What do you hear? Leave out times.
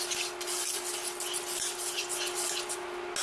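Wire whisk stirring thick béchamel sauce in a stainless steel saucepan, scraping with small ticks against the metal.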